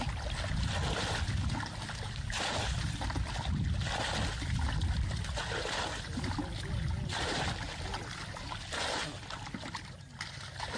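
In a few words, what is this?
water splash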